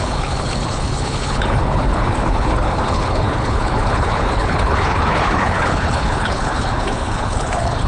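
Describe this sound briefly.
Fish frying in a small pot of hot oil on a backpack propane burner, under a steady low rumble of wind on the microphone.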